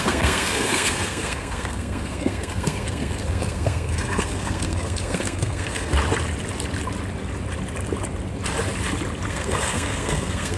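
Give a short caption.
A child swimming in a pool, kicking and splashing the water continuously.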